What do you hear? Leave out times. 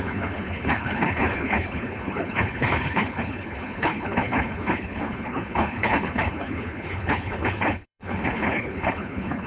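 A long rake of LHB passenger coaches running through behind a diesel locomotive: a steady rail rumble with dense clickety-clack of wheels over rail joints.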